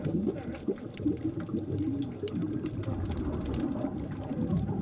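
Underwater sound near a swimming California sea lion: an uneven, low gurgling and bubbling with short low calls and a few faint clicks.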